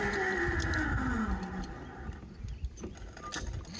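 Zip line trolley whirring along the steel cable, its pitch falling steadily as it runs away and fades out after about two seconds. Sharp metal clicks of carabiners and lanyard clips come a little under a second in and again near the end.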